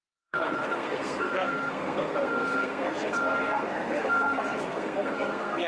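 A vehicle's reversing alarm beeping steadily, about once a second, each beep half a second long, over people talking. It starts about half a second in, after a brief silence.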